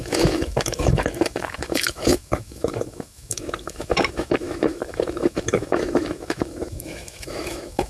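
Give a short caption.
Close-miked chewing of Turkestan clay and wet clay paste: irregular sharp crunches and clicks as the dry clay is bitten, over steady wet mouth noise.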